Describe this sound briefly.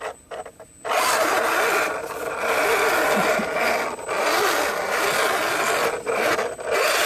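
Axial SCX10 RC crawler's electric motor and gearbox whining as it crawls over muddy rock, its pitch wavering with the throttle, with tyres scraping on dirt.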